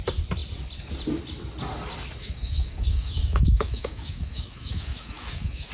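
A steady high-pitched insect drone in a rural garden, with scattered light clicks and low rumble, and one louder low thump a little past halfway.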